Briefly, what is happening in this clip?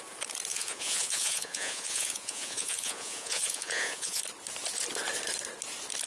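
Ratchet wrench with a 14 mm socket clicking in quick bursts as it is swung back and forth, running the flywheel bolts down.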